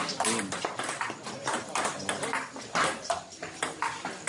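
Table tennis rally: the ball ticks sharply off the paddles and the table in a quick, uneven series of clicks, the loudest about half a second in and near the end.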